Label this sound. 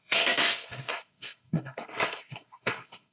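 plastic wrap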